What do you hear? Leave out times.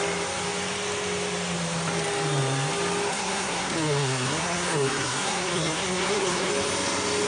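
Riccar bagged upright vacuum cleaner running on carpet: a steady motor whine over a rushing air hiss, with a lower hum that wobbles and dips again and again as it is worked.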